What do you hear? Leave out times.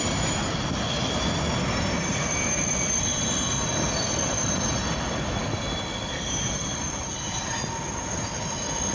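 A freight train of tank wagons passes close by behind its locomotive.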